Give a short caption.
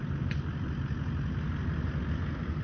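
Off-road four-wheel-drive engine running at low revs as a Toyota LandCruiser 79 Series crawls down a rutted washout.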